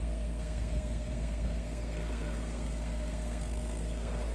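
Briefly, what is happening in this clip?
An engine running steadily, with a deep rumble and a constant hum.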